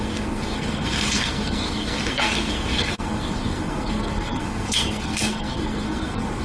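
Crinkling of a small plastic bag and a few sharp clicks and taps of small objects handled on a desk, a pair of clicks coming close together over halfway through, over a steady low hum.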